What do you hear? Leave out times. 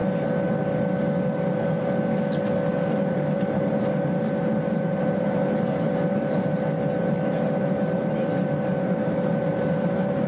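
Steady cabin noise of a Boeing 929 Jetfoil under way: a constant hum from its gas turbines and waterjet propulsion, with several high, even whining tones over it.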